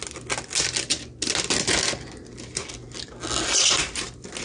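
Packing tape tearing and a cardboard shipping box being pried open by hand, in several short rustling, tearing bursts; the loudest comes about a second before the end.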